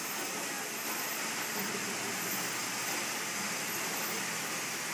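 Studio Tour tram running steadily along, an even, unbroken rumble of the moving vehicle.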